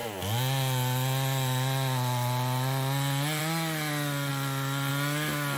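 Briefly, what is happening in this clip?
Chinese-made two-stroke chainsaw running at high throttle, cutting through mahogany wood.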